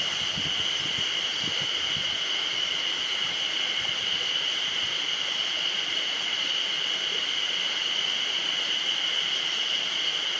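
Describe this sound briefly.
A chorus of spring cicadas singing in one steady, unbroken high buzz.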